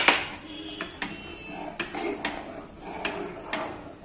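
Plastic spatula scraping and knocking against a nonstick kadhai while stirring hot milk, a series of light clicks about twice a second, the loudest just after the start.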